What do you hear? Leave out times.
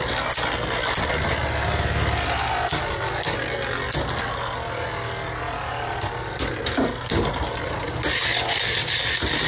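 Two Beyblade Burst spinning tops, Mirage Fafnir and Tact Luinor, battling in a plastic stadium: sharp, irregular clicks as they knock together over a steady whir.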